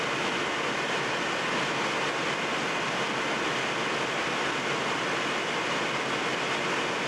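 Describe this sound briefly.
Large diesel engine running steadily on a dynamometer: a loud, even, unbroken engine noise with a faint whine that glides up and down in pitch now and then.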